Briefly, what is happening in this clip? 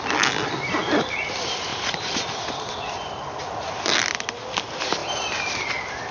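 A nylon rucksack being unzipped and rummaged through: rustling fabric, zipper runs and small clicks.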